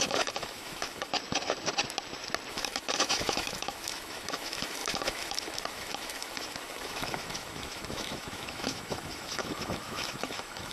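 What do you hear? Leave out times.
Mountain bike rolling over a bumpy dirt trail. The bike rattles and knocks at irregular moments, with tyre noise and some wind underneath.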